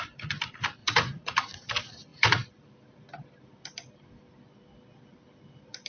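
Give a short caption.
Typing on a computer keyboard.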